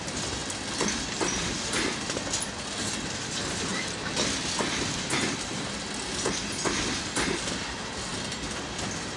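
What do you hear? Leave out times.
Loaded-less Tropicana juice train of insulated boxcars rolling past close by: a steady rumble of steel wheels on rail with repeated clickety-clack as the trucks cross rail joints, and faint high-pitched wheel squeal.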